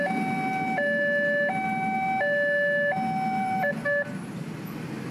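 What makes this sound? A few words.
crossing alarm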